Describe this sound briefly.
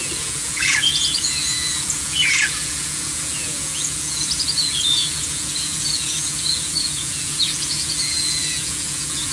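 Wild birds chirping and whistling in a busy mixed chorus.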